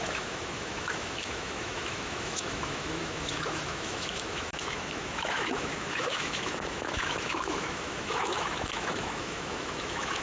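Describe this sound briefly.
Irregular splashing and sloshing of legs wading through a shallow stream, over a steady hiss of flowing water.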